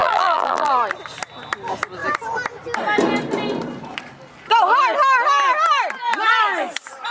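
Spectators shouting and cheering, with voices raised near the start and again in the second half, a noisy stretch of cheering in the middle, and sharp clicks scattered throughout.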